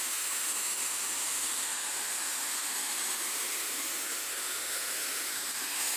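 Steady hissing rush of falling and splashing water from a canal fountain jet and the water cascading down the canal's stone wall.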